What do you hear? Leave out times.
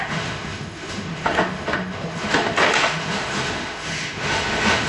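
Pneumatic clamps of a stretcher bar assembly machine firing and releasing with sharp clunks and short air hisses, among the knocks of wooden stretcher bars set against its aluminium frame.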